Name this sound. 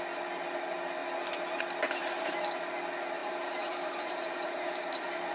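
shellfish shell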